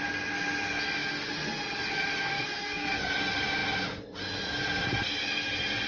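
Electric hand mixer running at a steady speed with a high motor whine, whipping cake cream. The sound drops out briefly about three and a half seconds in, then carries on.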